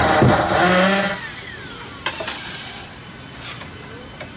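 A drill runs briefly backing out a seat-base screw, then winds down with a falling whine about one and a half seconds in, followed by a click and scraping as parts are handled.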